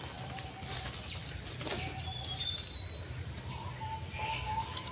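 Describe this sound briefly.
Rainforest ambience: a steady high drone of insects.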